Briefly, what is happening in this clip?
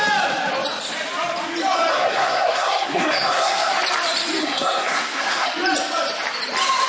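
Basketball being dribbled on a gym floor during live play, with players and spectators calling out over the game.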